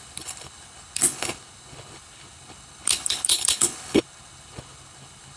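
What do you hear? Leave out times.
Sharp clicks and taps of small hard items being handled over a glass dish of slime.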